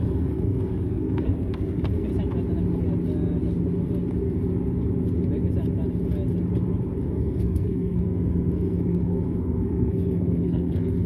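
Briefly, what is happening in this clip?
Steady low hum and rumble inside the cabin of a Dash 8-400 airliner waiting on the ground.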